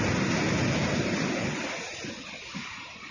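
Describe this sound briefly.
An ocean wave surging in and washing over a rocky shoreline.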